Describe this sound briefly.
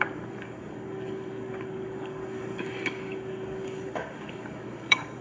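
A spoon clinking and scraping against a bowl while someone eats: a handful of light clicks.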